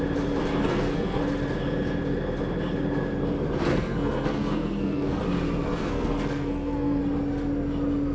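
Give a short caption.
Cabin of a 2007 Orion VII diesel-electric hybrid bus under way: a steady drone from the drive.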